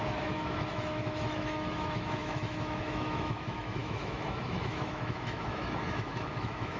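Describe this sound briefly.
ICF passenger coaches of an express train running past close by, a dense steady rumble of wheels on the track. A long steady pitched tone sounds over it most of the time, breaking off briefly now and then.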